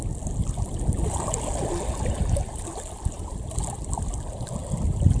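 Wind buffeting the microphone in gusts, over small waves lapping at a stony lakeshore.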